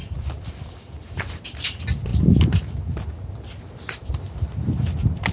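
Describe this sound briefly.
Wind rumbling on the microphone in uneven gusts, with scattered light clicks.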